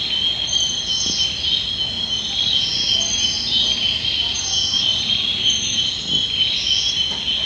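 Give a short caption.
Night insects calling: a steady high trill.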